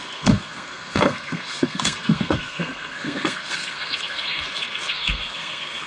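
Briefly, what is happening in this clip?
Folding aluminium camp table being collapsed and packed away: a string of sharp metal clicks and clanks as the legs fold in.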